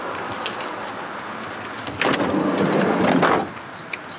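Sliding side door of a Suzuki Every mini van rolling along its track for about a second and banging shut, starting about two seconds in.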